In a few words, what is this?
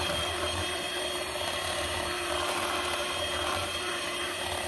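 hand mixer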